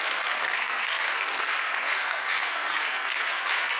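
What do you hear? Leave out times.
Audience applauding steadily with many hands clapping.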